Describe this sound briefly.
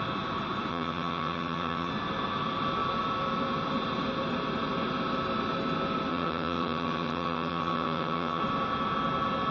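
Tour helicopter in flight: a steady engine and rotor drone with a high, even whine on top.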